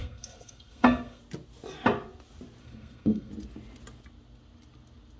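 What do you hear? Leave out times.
Metal clinks of a hex key against a chrome shower valve handle while its set screw is backed out.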